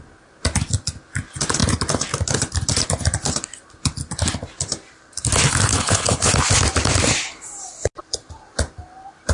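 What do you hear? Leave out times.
Typing on a Dell laptop keyboard: runs of rapid key clicks, broken by short pauses and a sparser stretch of scattered keystrokes.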